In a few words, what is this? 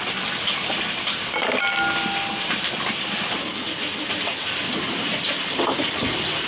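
glass bowl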